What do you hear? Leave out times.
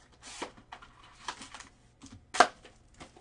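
Trading card box and foil pack wrappers being torn open and crinkled by hand: scattered short tears and rustles.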